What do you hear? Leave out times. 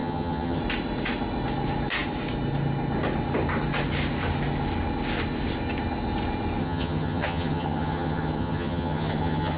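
Scattered light knocks and clicks as a speaker driver is handled and set into a plywood subwoofer cabinet, over a steady background hum.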